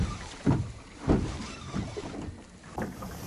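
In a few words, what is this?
boat hull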